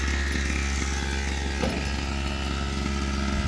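Two-stroke gas engine of a 1/5-scale RC monster truck idling steadily, with a single knock about halfway through.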